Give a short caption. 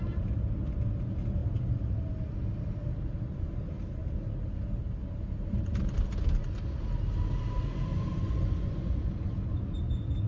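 Busy city street traffic heard from a moving car: a steady low rumble of engines and tyres, with a few short horn toots from other vehicles.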